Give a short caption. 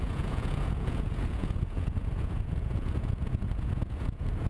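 Honda CB500X motorcycle cruising at a steady speed: a constant rumble of wind buffeting the microphone and road noise, with the 471 cc parallel-twin engine running underneath.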